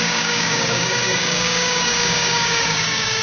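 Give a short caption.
Steady whining hum of a motor-driven machine, its pitch held almost constant.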